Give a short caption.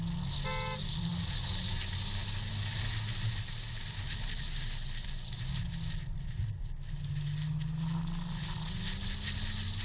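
Supercar engine running hard on a winding road, its pitch rising and falling as it accelerates and eases off, over steady wind and road noise at a bonnet-mounted camera.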